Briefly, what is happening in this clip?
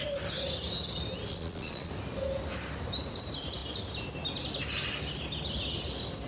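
Dawn chorus of several birds singing at once: many overlapping high chirps, trills and twittering phrases.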